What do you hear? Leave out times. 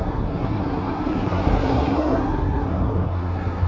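A car passing on the street.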